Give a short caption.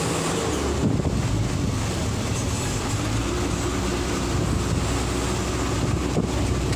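Light truck's diesel engine and road noise heard from inside the cab while driving.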